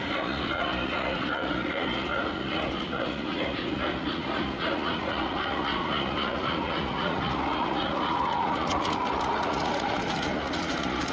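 Tinplate model trains running on three-rail track: a steady running sound with the wheels clicking over the rail joints, about three clicks a second at first and quicker later. It grows louder a little past the middle as a train of passenger cars passes close by.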